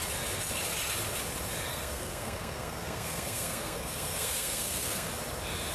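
Large plastic sheets rustling and crinkling as they are swung and spread, in several swells over a steady hiss.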